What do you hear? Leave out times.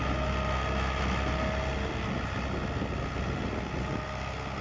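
David Brown 990 Selectamatic tractor's four-cylinder diesel engine working under load while ploughing.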